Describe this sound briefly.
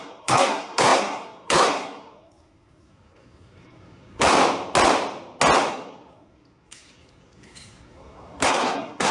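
Pistol shots fired in quick strings.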